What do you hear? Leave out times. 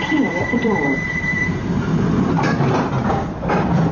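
Bakerloo line tube train running on the rails.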